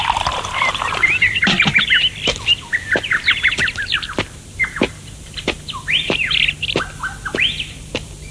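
Small birds chirping: a dense run of short, quick chirps and twitters, with scattered sharp clicks among them.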